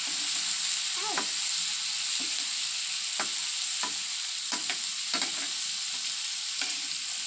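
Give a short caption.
Chopped tomatoes, onions and garlic sautéing in oil in a wok, sizzling steadily, while a metal spatula stirs them and clinks against the pan several times.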